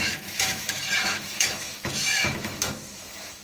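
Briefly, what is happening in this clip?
Paratha frying in ghee on a tawa, with a light sizzle, while a spoon spreads the ghee and a metal spatula scrapes and presses the paratha against the griddle, in several bursts of scraping and clinks.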